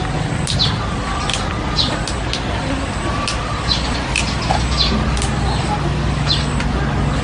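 Long beans being snapped by hand into short pieces: a crisp snap roughly every second, about seven in all. Faint bird chirps sound in the background.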